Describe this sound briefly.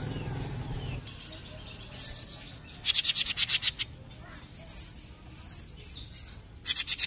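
Caged jenggot mini songbird singing.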